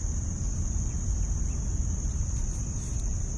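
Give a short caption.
Steady high-pitched insect chorus, crickets or similar, under a low rumble.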